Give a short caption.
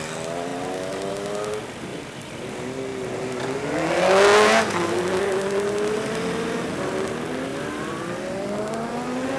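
Motorcycle engine under way, heard from a camera on the bike with wind rushing past.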